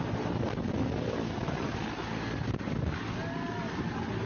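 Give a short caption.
Military helicopter's rotors and turbine engines running close by as it lifts off and flies away, with rotor wash buffeting the microphone.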